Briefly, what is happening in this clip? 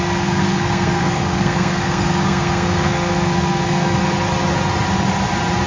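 Motorcycle tire vulcanizing press machinery running with a steady hum and several steady tones.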